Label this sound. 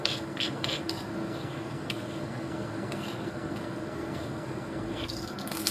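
spoon scraping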